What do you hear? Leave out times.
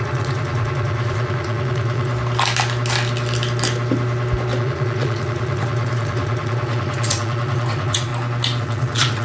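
Chewing and crunching of raw cabbage leaves, heard as scattered short crunches over a steady low hum.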